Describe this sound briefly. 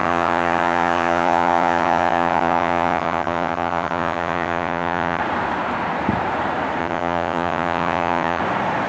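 Steady road traffic noise: cars passing one after another, their tyre noise swelling and fading.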